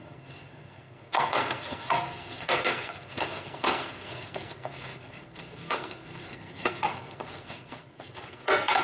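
Pastry brush scraping and knocking against the inside of a metal loaf tin as it is greased with cooking oil. Irregular sharp scrapes and taps start about a second in, with a quick flurry near the end.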